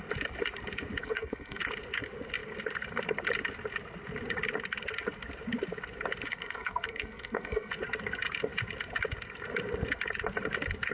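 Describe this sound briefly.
Underwater ambience picked up by the camera: irregular sharp clicks and crackles over a steady hum.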